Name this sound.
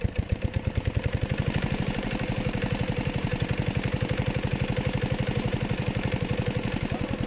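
pump engine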